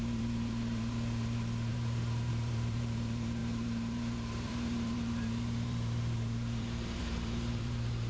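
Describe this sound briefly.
Cabin drone of a Britten-Norman Trislander in flight, its three six-cylinder Lycoming piston engines and propellers running steadily.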